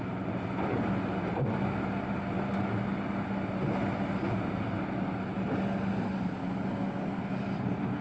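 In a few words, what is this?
excavator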